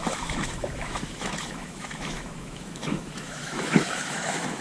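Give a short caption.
Shallow saltwater lapping and splashing, with wind on the microphone.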